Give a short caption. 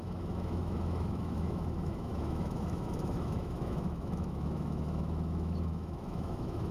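GAZ M20 Pobeda being driven.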